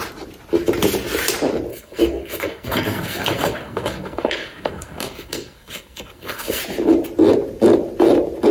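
Screws being driven by hand with a screwdriver through a fabric storage bag into a plastic door panel, with the bag's fabric rustling and scraping. In the last few seconds the turning settles into a regular scrape of about two or three strokes a second.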